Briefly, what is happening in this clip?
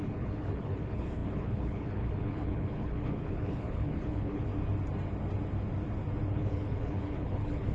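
Cabin noise of an MTR Tsuen Wan Line M-Train running: a steady rumble of the wheels and running gear with a steady hum underneath.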